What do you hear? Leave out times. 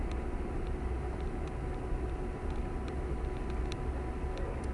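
Steady engine and road rumble inside a moving long-distance bus, heard from the passenger cabin, with scattered faint ticks.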